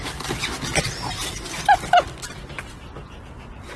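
A small dog giving two short, high yips in quick succession about halfway through, with a few light clicks and scrapes around them.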